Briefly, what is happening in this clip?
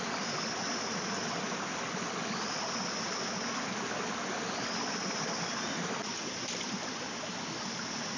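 Steady rush of a forest stream.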